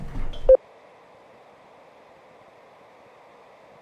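The end of a man's voice, a short beep about two-thirds of a second in as the transmission ends, then near silence with a faint hiss.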